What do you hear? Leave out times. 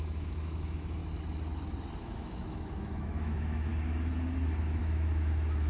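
Caterpillar tracked excavator's diesel engine running steadily with a deep drone while it digs soil, its note rising a few times as the machine takes load.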